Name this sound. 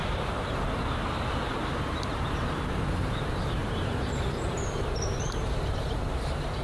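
jet engine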